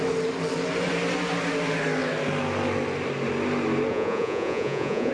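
A winged sprint car's V8 engine running hard at speed on a dirt track. It holds high revs throughout, its pitch dipping slightly and then climbing again.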